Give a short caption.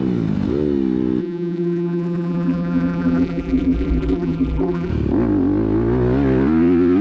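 Honda four-stroke motocross bike's engine heard up close from on the bike, revving up and dropping back over and over as the rider accelerates, shifts and brakes around the track.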